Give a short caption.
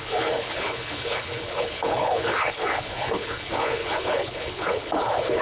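A wooden spatula scraping and stirring a thick masala paste of ground fried onion, garlic, ginger and tomato as it fries (bhuna) in oil in a non-stick pan, with repeated irregular strokes over a low sizzle.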